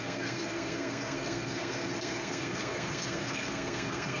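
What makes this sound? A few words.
faucet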